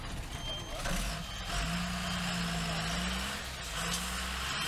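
Tata 715 army truck's Tata Cummins diesel engine working hard under load as the 4x4 truck climbs out of a muddy stream bed. The engine note climbs a little, dips briefly over halfway through, then steadies.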